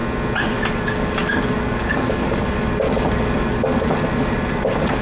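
Dry-erase marker squeaking and tapping on a whiteboard as characters are written, in a series of short, irregular strokes.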